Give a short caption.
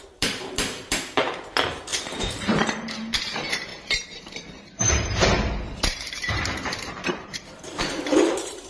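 Metal tractor air-filter parts, cast spoked rings and short metal sleeves, clinking and clattering against each other as they are handled and sorted, with many quick knocks and a few heavier clanks.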